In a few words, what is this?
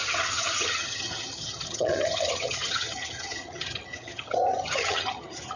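pouring liquid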